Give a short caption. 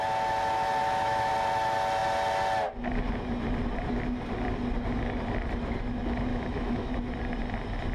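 Steam locomotive's multi-note chime whistle, several pitches sounding together, blown for a road crossing in long blasts with short ones between. The pitch sags as each blast starts and stops.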